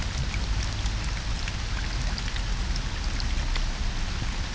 Berlin, Alt-Friedrichsfelde, Dreiecksee - train junction, pond ambience
22:33 Berlin, ALt-Friedrichsfelde, Dreiecksee - train triangle, pond ambience
Deutschland, 29 August 2021, 22:33